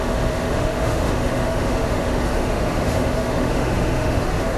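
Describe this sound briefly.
Side-by-side UTV's engine running at a steady pitch while cruising a dirt track, with tyre and wind noise underneath.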